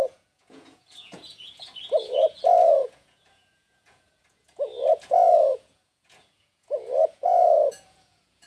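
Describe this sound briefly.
Spotted dove cooing.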